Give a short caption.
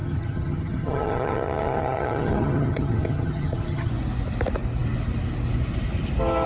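Locomotive five-chime K5LLA air horn sounding from an approaching train.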